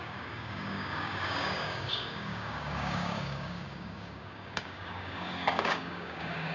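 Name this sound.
scooter engine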